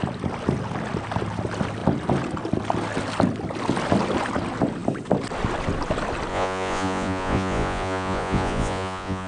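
Several people wading through shallow river water, their legs and feet splashing irregularly.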